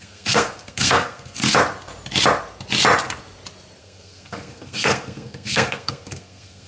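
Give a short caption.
Kitchen knife chopping cucumber on a plastic cutting board, sharp knocks in uneven runs with short pauses.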